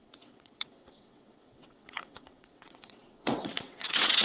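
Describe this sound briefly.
Scattered light clicks.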